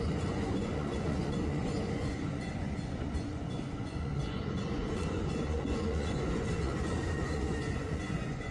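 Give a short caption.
EXO diesel commuter train running, a steady hum with several fixed tones.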